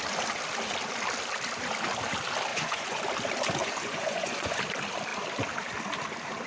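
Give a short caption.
Shallow rocky stream running and babbling around wellington boots as someone wades through it, with scattered splashes from the steps.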